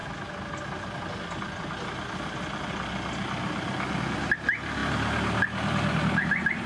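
Street traffic: car and motorcycle engines running as vehicles drive by, the engine sound growing stronger about halfway through. A few short, high, rising chirps sound around the middle and again a couple of seconds later.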